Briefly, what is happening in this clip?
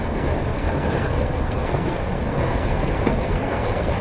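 Steady rushing of water spilling out of a large drainage spill pipe into a river, at a low flow.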